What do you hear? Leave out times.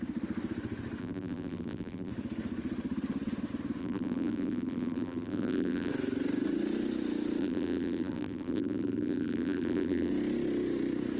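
KTM 500 EXC dirt bike's single-cylinder four-stroke engine running on the trail.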